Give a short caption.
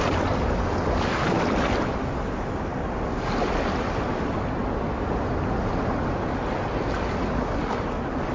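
Ocean surf.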